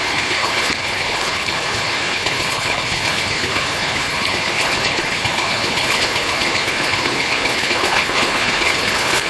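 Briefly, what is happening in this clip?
Jharkhand Swarn Jayanti Express running at speed, heard from beside a coach: a steady rush of wheels on rails and passing air, with a steady high whine running through it.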